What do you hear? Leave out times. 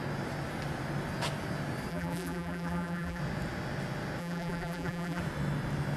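Electric drive of a P&H welding positioner running steadily with a low hum.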